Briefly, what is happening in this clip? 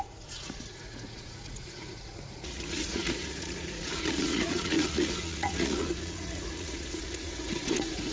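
Wooden ladle stirring and scraping a masala frying in oil in a clay pot.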